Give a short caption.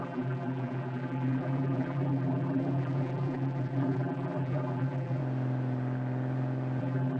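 Engine of a pickup-type truck, heard from its open cargo bed while driving up a concrete mountain road. It holds a steady note for most of the time.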